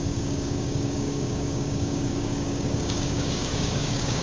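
Automatic car wash machinery heard from inside the car: a steady low rumble and hum, then, about three seconds in, a hiss of spray and foam hitting the windows.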